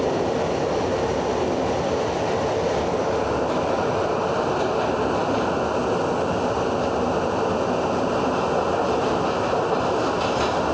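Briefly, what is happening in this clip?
R62 subway train running through a tunnel, heard from inside the car: a steady rumble and rushing of wheels on the rails.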